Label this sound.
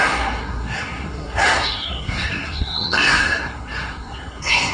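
breathing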